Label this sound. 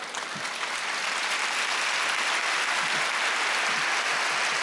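crowd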